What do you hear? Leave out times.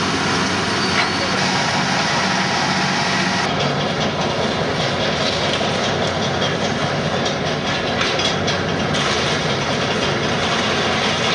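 Heavy demolition machinery at work: an engine running under a continuous dense clatter and crunch of breaking material.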